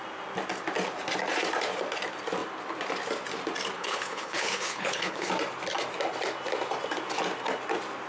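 Hands handling a cardboard phone box and its contents: irregular rustling, scraping and light knocks, starting about half a second in and stopping near the end.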